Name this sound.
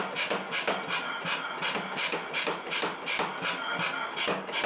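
power hammer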